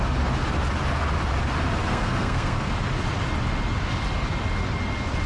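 Steady wind noise buffeting the microphone over the hiss of traffic on a wet street.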